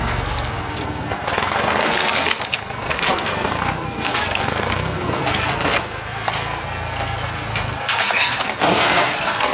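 Wooden boards and framing being torn apart and collapsing: repeated cracking and splintering, loudest about one and a half seconds in and again near the end as a section of wall comes down. A low engine hum runs underneath until about seven and a half seconds in.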